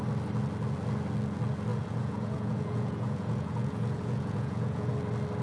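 Boat engine running with a steady low rumble and a fast, even throb, heard on board.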